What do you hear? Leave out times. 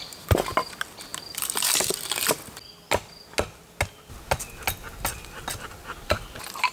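Hand tools working wood: scattered sharp knocks and taps.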